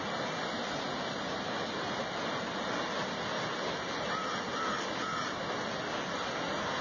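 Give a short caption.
Ocean surf surging into a narrow rock inlet, a loud, steady rushing of churning water and spray.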